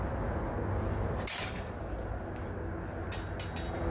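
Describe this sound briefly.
Longsword blades striking each other in sparring.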